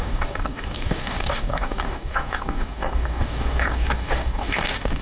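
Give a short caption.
Close-miked eating sounds: chewing a mouthful of chicken 65 fried rice, with irregular wet smacks and clicks of the mouth and the hand scooping rice from the plate.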